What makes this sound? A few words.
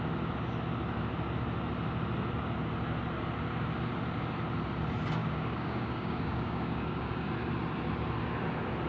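diesel engine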